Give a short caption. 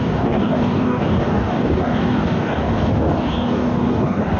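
Scania 164L 580 V8 truck engine running steadily, heard from inside the cab over tyre and road noise, with a few sharp knocks.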